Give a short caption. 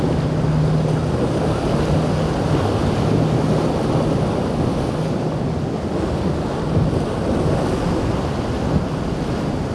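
Monterey cabin cruiser's engine droning steadily as it runs through rough inlet waves, under a constant rush of water and spray. Wind buffets the microphone, with a few brief thumps along the way.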